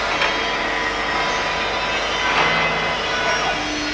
L'Aquila, Piazza Chiarino - 42.35307, 13.39895
L'Aquila AQ, Italy